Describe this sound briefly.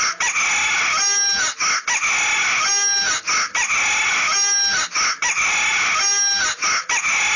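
Phone alarm ringtone of a rooster crowing, played loud and looped.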